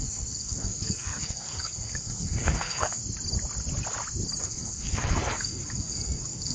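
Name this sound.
waves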